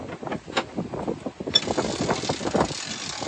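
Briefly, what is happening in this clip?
Wind buffeting the microphone on a sailboat under way at sea, with water noise and scattered knocks and handling sounds.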